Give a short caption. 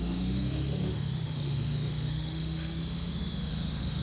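TIG welding arc laying a finishing bead on a steel pipe, a steady hiss.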